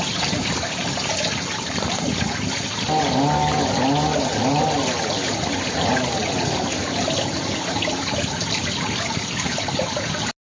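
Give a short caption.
Water trickling steadily.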